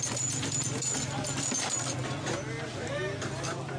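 Foosball table in play: quick clicks and knocks of the ball and plastic players striking the wooden table, mostly in the first two seconds. Voices of onlookers and a steady low hum run underneath.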